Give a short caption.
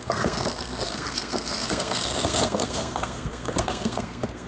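Packaging being handled: paper and plastic wrapping rustling and crinkling, with scattered small clicks and knocks from a boxed shock absorber and a bag of hardware.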